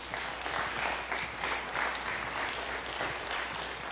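A congregation applauding, a faint, steady patter of many hands clapping in praise.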